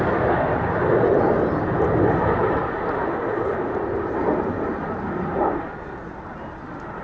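Twin General Electric J85 turbojets of an A-37 Dragonfly jet passing overhead at display power: a loud, steady jet rush that grows fainter about six seconds in.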